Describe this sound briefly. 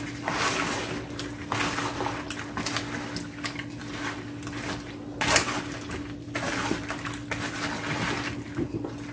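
A silicone spatula stirring sliced cucumbers and onions through a sugar-and-vinegar pickle brine in a plastic bowl: irregular wet swishing and squelching, with a faint steady hum underneath.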